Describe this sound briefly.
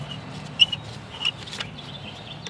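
Hand tools clicking and tapping against metal fasteners and brackets in a car's engine bay as bolts are worked loose: a few scattered sharp clicks.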